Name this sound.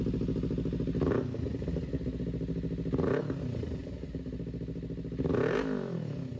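motorcycle engine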